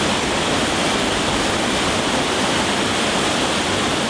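Large whitewater rapids rushing: a steady, dense rush of churning water.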